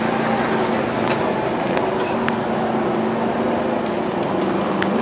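Racing motorcycle engines running steadily in a continuous drone, with a few sharp clicks about a second, two seconds and five seconds in.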